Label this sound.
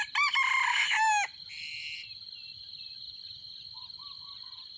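rooster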